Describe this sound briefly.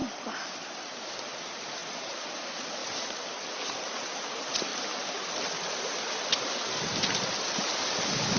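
Flood-swollen creek after heavy rain.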